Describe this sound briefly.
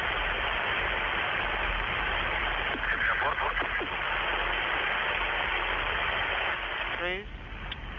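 Steady hiss of an open broadcast or radio audio feed.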